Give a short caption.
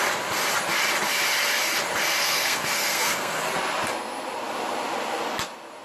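Upright vacuum cleaner running, its hose drawing suction; the noise swells and eases in strength.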